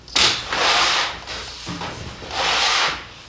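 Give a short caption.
Worn rubber garage door bottom seal being pulled out of its aluminum C-channel track.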